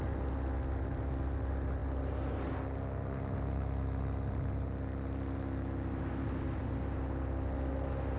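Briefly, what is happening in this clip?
Paramotor engine and propeller running steadily in flight, with wind rushing over the microphone.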